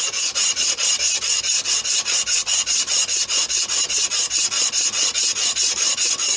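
Cast iron base casting of a Stuart S50 mill engine rubbed back and forth on wet-and-dry abrasive paper over a surface plate: a rapid, even scraping of several strokes a second that stops just before the end. The underside is being lapped flat, with the rubbing taking the engineer's blue off the high spots.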